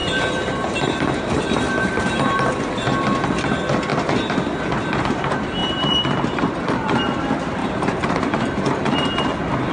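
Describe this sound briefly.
Wheels of a small ride-on miniature train rumbling and clattering along its track.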